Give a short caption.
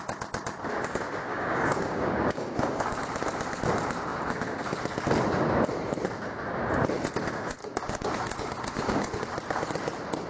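Blank gunfire from a battle reenactment.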